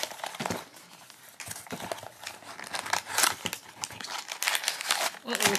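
Cardboard blind box being torn open by hand, its tear strip having failed, then a foil blind bag crinkling as it is pulled out. Irregular rustles and tears, busier after about two seconds.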